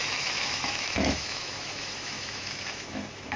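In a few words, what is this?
frying pan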